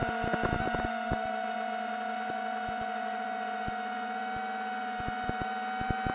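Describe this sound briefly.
Quadcopter drone's electric motors and propellers whining steadily, heard close from the drone's own onboard camera, with frequent sharp clicks.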